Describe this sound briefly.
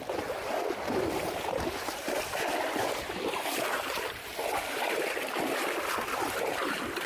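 Horse wading in shallow pond water, its legs churning and splashing through the water, with several louder splashes as it paws at the surface.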